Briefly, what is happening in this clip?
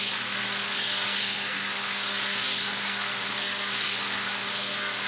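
Hurco VMX30Di CNC mill's direct-drive spindle turning a 3/8-inch end mill at 12,000 rpm on an aluminum finishing pass. It makes a steady hum under the hiss of flood coolant spraying over the cut, and the hiss swells now and then.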